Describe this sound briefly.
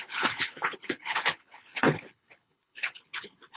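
Paper rustling.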